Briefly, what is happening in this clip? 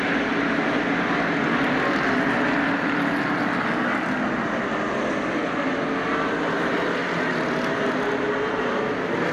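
A pack of NASCAR Cup Series stock cars racing, their 358-cubic-inch pushrod V8 engines running loud and unbroken, the pitch rising and falling as the cars come off and into the turns.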